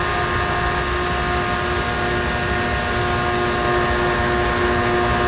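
Homemade half-bridge induction heater buzzing faintly while it is tuned into resonance: a steady hum of several pitches.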